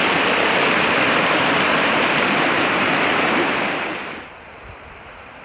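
Small mountain creek running, a steady rush of water that fades out about four seconds in, leaving only a faint hush.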